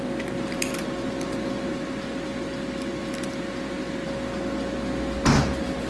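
A cat chewing lettuce leaves, faint crisp ticks over a steady electrical hum, with one dull thump about five and a half seconds in.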